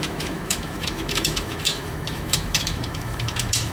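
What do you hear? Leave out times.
Irregular metallic clicks and knocks as a Ford Duratec-HE throttle body is set back onto the intake and its mounting bolts are handled, over a low steady hum.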